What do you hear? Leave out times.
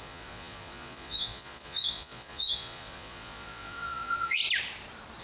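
Wild songbirds singing.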